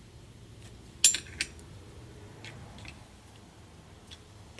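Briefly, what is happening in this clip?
Light metallic clicks and taps as a screwdriver works a valve stem seal on an aluminium Harley-Davidson Evo cylinder head. A few single clicks are spread out.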